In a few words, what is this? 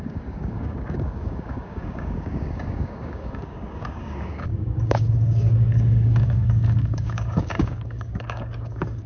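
car engine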